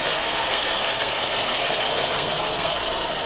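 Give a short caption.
Gauge 1 model narrow-gauge steam train running on a layout: a steady hissing noise.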